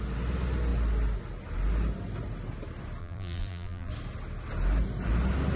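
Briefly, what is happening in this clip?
Heavy diesel earthmoving machinery working.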